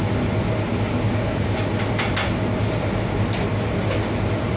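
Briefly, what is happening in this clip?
Steady low electrical hum of running restaurant kitchen machines, with scattered clicks and knocks.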